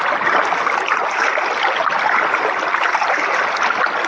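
Kayak paddle strokes in calm canal water: steady water noise with small drips and splashes here and there, the sharpest about two seconds in and again near four seconds.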